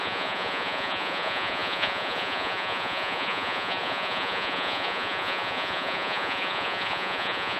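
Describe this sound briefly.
Small woodland stream running: a steady watery hiss with scattered faint ticks, heard through a trail camera's microphone. A faint steady high whine sits above it throughout.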